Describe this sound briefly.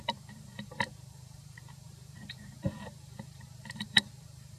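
A steady low hum.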